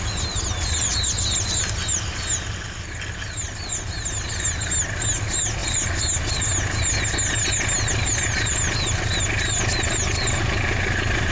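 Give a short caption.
Distant KAI diesel-electric locomotive's engine giving a low, steady rumble as it approaches under load.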